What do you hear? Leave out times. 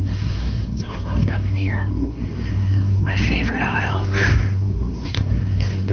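Shop ambience.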